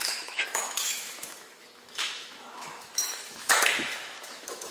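Hurried footsteps and scuffing on a hard floor, a string of uneven knocks and scrapes, with the loudest thud about three and a half seconds in.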